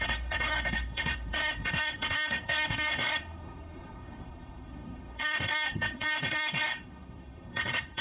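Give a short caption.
Morse code sidetone, a buzzy mid-pitched tone keyed in rapid dots and dashes by hand on a Soviet KDM-2 sideswiper (cootie) key.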